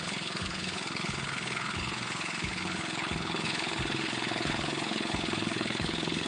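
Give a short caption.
David Bradley walk-behind garden tractor's small single-cylinder air-cooled engine running with a steady, even thumping beat.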